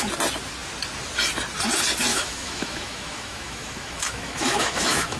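A person eating ripe papaya: close-up mouth sounds of biting and chewing in short irregular bursts, with one sharp click a little over three and a half seconds in.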